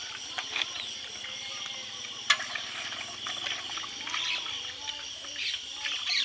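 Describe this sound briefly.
Steady chorus of insects, with short faint calls scattered through it. A few sharp knocks stand out.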